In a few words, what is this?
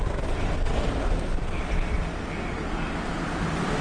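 traffic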